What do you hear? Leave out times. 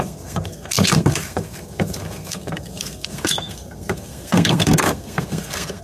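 A wrench and the steel wiper linkage arms of a 2006 Chevy Cobalt wiper motor assembly clinking and knocking as the transmission arm is unbolted from the motor's crank and pulled free. The metal clicks and clanks are irregular, with a handful of louder knocks.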